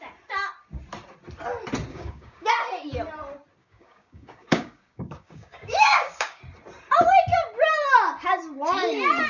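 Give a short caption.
Children shouting and squealing during an indoor dodgeball game, with a ball hitting and bouncing off the floor and walls in a handful of sharp knocks.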